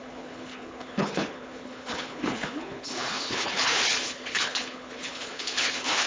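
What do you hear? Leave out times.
Cardboard boxes being handled.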